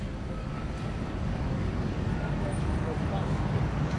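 Steady street traffic noise from passing cars.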